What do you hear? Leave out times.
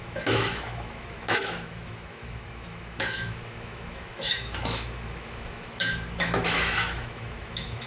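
Metal spoon scraping and clinking against a metal mixing bowl while chopped boiled beef is stirred and tossed.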